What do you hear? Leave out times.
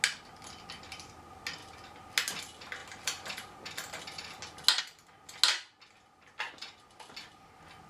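Bolts and nuts being fitted and tightened with a hand tool to fasten element clamps onto an aluminium antenna boom plate: irregular metallic clicks, clinks and scrapes.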